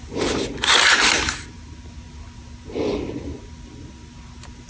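Handling noise from an iPhone clamped in a ShiftCam ProGrip being gripped and twisted from upright to sideways: a short rustling scrape about a second in, a softer one near three seconds, and a single click near the end.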